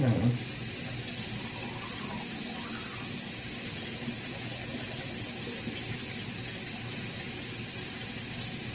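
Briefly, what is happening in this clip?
Bathroom tap running steadily into the sink.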